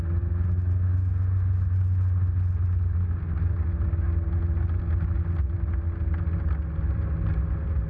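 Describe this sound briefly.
Legend race car's engine, recorded on board.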